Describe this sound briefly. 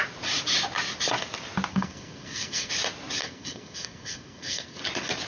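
Sponge dauber tapped along the edge of a card stock panel on a craft mat to ink the edges sharply: a string of short, irregular light taps with some paper handling.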